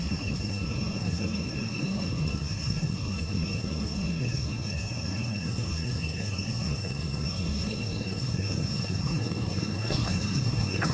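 Outdoor ambience: a steady high-pitched insect drone over a constant low rumble, with two brief clicks near the end.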